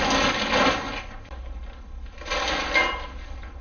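Two bursts of rustling and scraping, about a second each, from objects being handled.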